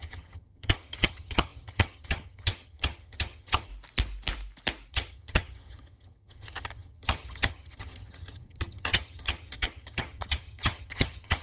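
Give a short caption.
Large-bubble plastic bubble wrap being popped by fingers.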